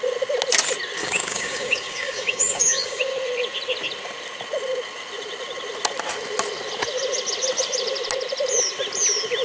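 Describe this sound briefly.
Black grouse cocks lekking.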